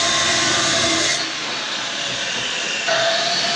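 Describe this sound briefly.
Angle grinder grinding the 10 mm steel of a narrowboat's engine beds.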